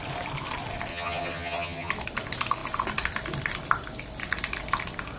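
Split milk poured from a steel pot into a steel mesh strainer: the whey runs and drips through the sieve while the wet curds (chhena) slide in with a run of small splats in the middle seconds, fading toward the end. This is the straining of milk curdled with vinegar to separate the chhena from the whey.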